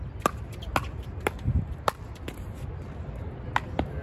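Paddles striking a plastic pickleball in a rally, a run of sharp pocks about every half second, then a short pause and two more near the end. Wind rumbles on the microphone throughout.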